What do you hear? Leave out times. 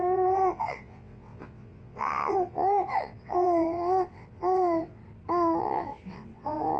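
Three-month-old baby cooing and babbling.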